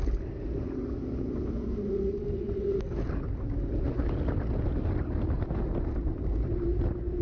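Wind on a GoPro's microphone and tyre rumble on asphalt as a mountain bike rolls downhill, with scattered clicks and rattles from the bike over bumps, more of them in the second half.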